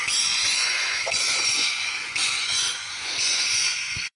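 Steam hissing from a 7¼-inch gauge live-steam model of an SNCB Type 5 locomotive, surging about once a second in time with its working steam-driven water pump, with a few light clicks. It cuts off abruptly near the end.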